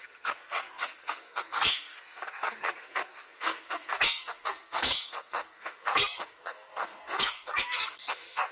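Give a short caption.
North American porcupine chewing on a tree branch.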